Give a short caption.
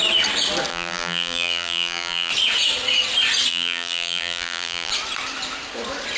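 Small birds chirping continuously in the open air.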